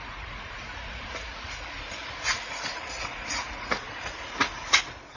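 Steady outdoor hiss, then from about two seconds in a run of about a dozen irregular, sharp clicks and crunches close to the microphone.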